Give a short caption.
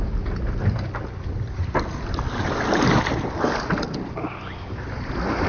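Steady low hum of a fishing boat's engine running, with wind buffeting the microphone in gusts and scattered knocks and clicks on deck.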